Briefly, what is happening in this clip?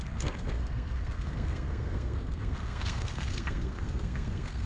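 Mountain bike running down a dirt trail: a steady low wind rumble on the microphone with tyre noise, and frequent rattling clicks and knocks from the bike over rough ground.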